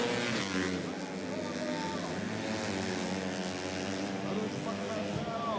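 Four-stroke 125cc underbone racing motorcycles at full throttle going past, their engine notes wavering and gliding in pitch.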